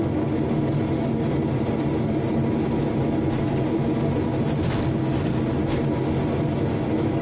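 Hyundai hydraulic excavator's diesel engine running steadily under digging load, heard from inside the cab, while the arm swings and the bucket dumps its soil, with a couple of faint knocks near the end.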